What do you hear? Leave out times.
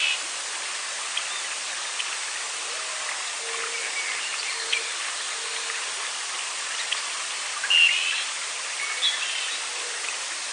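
Evening chorus of birds and frogs.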